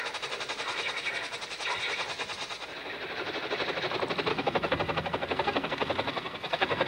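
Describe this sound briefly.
Live phonetic sound poetry: a performer's voice and breath making wordless mouth noises in a fast, even run of short pulses, without words.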